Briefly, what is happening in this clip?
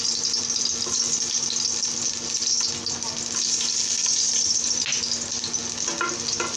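Chopped garlic sizzling in hot oil in a pot.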